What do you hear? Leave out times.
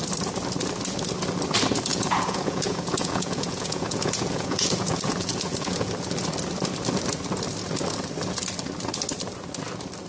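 Campfire crackling.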